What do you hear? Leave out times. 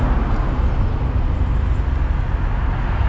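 Road noise from a car being driven on a paved road.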